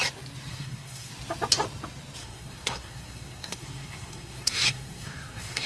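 Steel slotted spatula scraping and stirring noodles in a black iron kadhai: six or so short scrapes about a second apart, over the steady low hum of the gas burner.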